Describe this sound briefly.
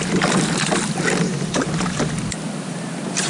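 Sounds of a fishing kayak on the water.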